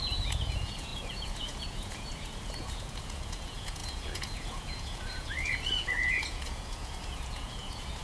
Ellend, Magyarország - Waterdrops from willows with cars passing
listening to waterdrops falling from willow trees in the morning, while two cars are passing by.